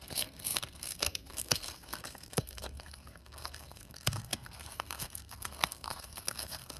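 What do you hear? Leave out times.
Seeds being thumbed out of a dried sunflower head: a continuous, irregular crackling and rustling as the seeds break loose from the dry head.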